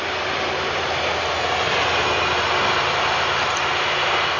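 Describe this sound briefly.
ST48 diesel shunting locomotive running light.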